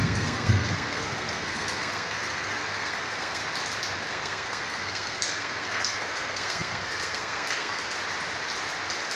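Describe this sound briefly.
Steady rain hissing.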